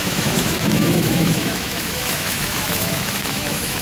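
Heavy rain pouring down in a thunderstorm, with a low rumble of thunder about a second in that dies away into the steady hiss of the rain.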